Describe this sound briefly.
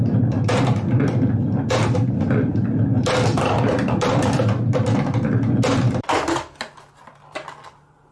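Glass marbles rolling down a wavy-grooved wooden marble-run track with a steady rumble, clicking and clacking against each other and against a plastic toy airplane's cargo hold.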